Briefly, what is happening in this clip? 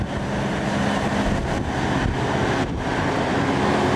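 Large hydraulic excavator of a backhoe dredger at work.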